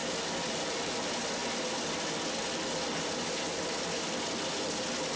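Bathtub faucet running hard, a loud steady rush of water pouring into a tub of empty aluminium cans.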